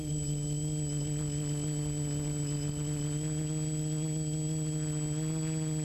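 Multirotor drone's electric motors and propellers buzzing in a steady hum, picked up by the camera on board. The pitch holds nearly level and rises slightly about two thirds of the way through.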